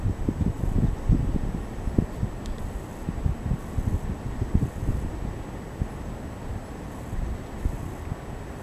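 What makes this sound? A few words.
traffic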